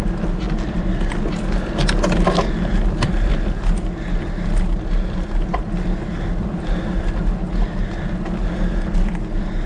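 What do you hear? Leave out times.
Steady low rumble of wind buffeting the microphone.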